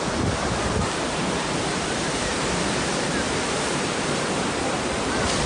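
Sea surf breaking and washing up a sandy beach in a steady rush of noise. Near the end a brighter hiss comes in as foam washes in close.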